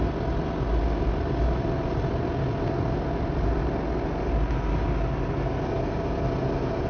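A machine running steadily in the background: an even hum with a low rumble and a few steady tones.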